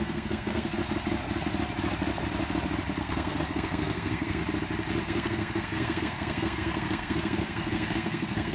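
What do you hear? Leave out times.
Aprilia Shiver 750 V-twin with a LeoVince SBK aftermarket exhaust starting up and idling.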